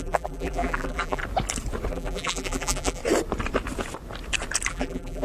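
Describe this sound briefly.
Close-miked wet chewing and biting of soft, gelatinous meat and enoki mushrooms dripping with chili-oil broth: a dense run of smacking, squelching mouth sounds and small clicks, with food being sucked into the mouth.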